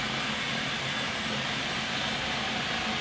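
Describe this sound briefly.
Philips food processor running steadily, its blade chopping a mix of onion, garlic and herbs.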